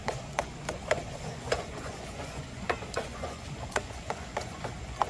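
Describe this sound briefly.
Chopsticks clicking against a metal camping pot while stirring instant noodles.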